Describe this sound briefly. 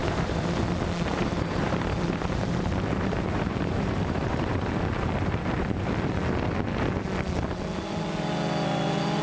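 Quadcopter drone's electric motors and propellers whirring steadily, heard from its onboard camera, with wind buffeting the microphone.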